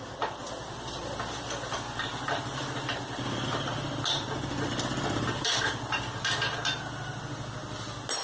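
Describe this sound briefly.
Hand tools clinking and tapping on the metal of a Sundown MAX 125 motorcycle engine's cylinder head during disassembly: scattered sharp metallic clicks and knocks.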